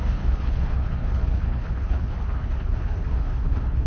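Steady low rumble with an even hiss above it, with no distinct knocks or clicks.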